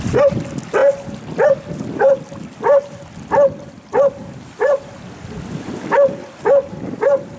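Dog barking in a long run of short, evenly spaced barks, about one and a half a second, with a short pause about two-thirds of the way through.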